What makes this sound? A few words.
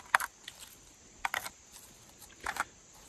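broken jar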